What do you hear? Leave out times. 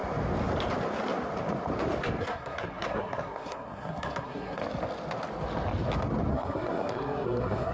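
Skateboard wheels rolling on concrete, a continuous rumbling roll, with scattered sharp clacks of the board.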